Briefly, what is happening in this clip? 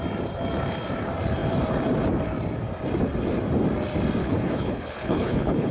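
Electric motors and propellers of an unmanned aircraft in flight, giving a steady whine that drifts slightly in pitch, over a loud, fluctuating rushing noise.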